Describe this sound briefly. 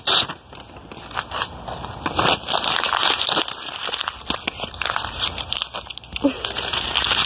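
Notebook paper being torn and crumpled in several short bursts, with a wood-and-paper fire crackling between them.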